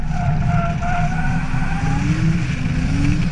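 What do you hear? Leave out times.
Nissan Laurel (C35) drift car's engine running under way, its revs rising and falling over a heavy rumble.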